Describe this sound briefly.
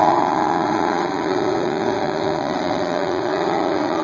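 Crown Supercoach Series 2 school bus's rear engine running as the bus pulls away.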